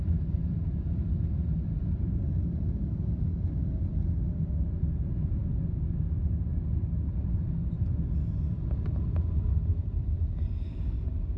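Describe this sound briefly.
Cabin noise of a Boeing 777-300ER rolling along the runway after touchdown: a steady, heavy low rumble from the airframe and engines.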